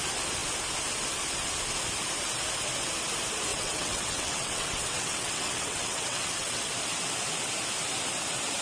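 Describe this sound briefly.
Heavy monsoon rain pouring steadily onto roads and open pavement, a dense even hiss.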